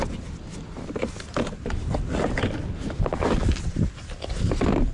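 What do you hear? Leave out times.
Irregular footsteps and knocks over a low rumble.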